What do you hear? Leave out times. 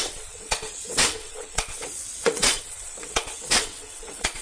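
ZF truck gearbox shifted by hand through its gears out of the truck.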